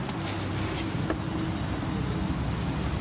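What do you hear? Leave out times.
Diesel engine of a 2011 International 4300 medium-duty truck idling steadily, with a scatter of crunching footsteps on gravel.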